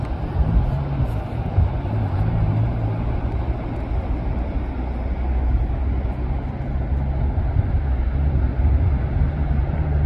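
Wind rumbling on the microphone over a steady wash of small waves breaking on the beach.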